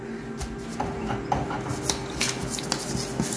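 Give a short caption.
Colour photocopier humming steadily while its lid and touchscreen controls are handled, giving a scattering of light clicks and taps as a copy is started.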